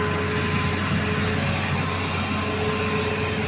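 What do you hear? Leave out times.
Excavator's diesel engine running steadily under load, with a steady whine over its low drone.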